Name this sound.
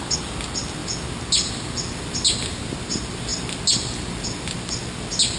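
songbird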